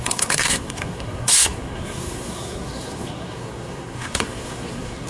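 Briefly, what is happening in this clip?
Steel mason's trowel scraping and spreading mortar across the top of a brick chimney.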